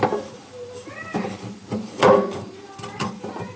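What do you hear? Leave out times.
Irregular clicks and knocks of a garbage disposal's metal mounting ring and gasket being handled and turned by hand.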